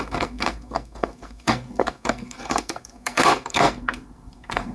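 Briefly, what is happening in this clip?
Cardboard toy box and clear plastic blister tray being handled by hand: crinkling and rustling of the packaging, with many sharp clicks and taps of the stiff plastic.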